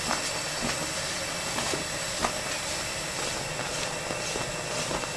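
Thick brown sugar syrup boiling in a large metal pan, stirred with a wooden paddle: a steady bubbling hiss over a low rumble, with scattered pops of bursting bubbles.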